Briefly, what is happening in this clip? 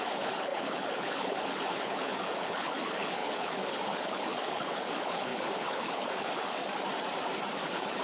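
Steady rush of a river or stream flowing, an even unbroken water noise.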